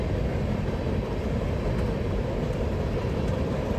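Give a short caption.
Freight cars of a BNSF train rolling steadily across a steel truss bridge.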